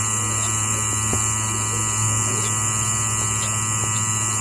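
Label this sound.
electrical hum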